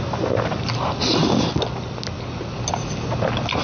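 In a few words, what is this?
noodle slurping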